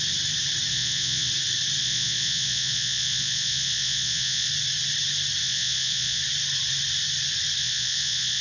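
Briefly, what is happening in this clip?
Steady, high-pitched insect chorus droning without a break.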